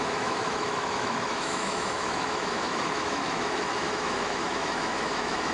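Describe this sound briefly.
A Networker Turbo diesel multiple unit running slowly along a station platform: a steady diesel engine drone mixed with wheel and rail noise.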